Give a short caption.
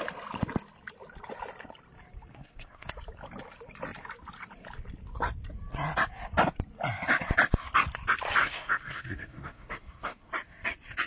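German Jagdterrier panting hard and fast with its tongue out, cooling itself in heavy heat.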